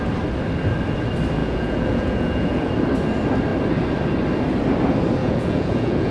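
Steady shipboard machinery and ventilation drone in a navy ship's below-deck passageway, with a faint whine held on a couple of pitches and a few light footsteps.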